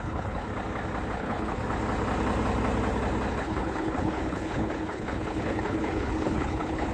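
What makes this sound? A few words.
truck engine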